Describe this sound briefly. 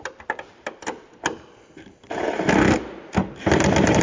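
Light clicks and knocks of work on the snowmobile's front end.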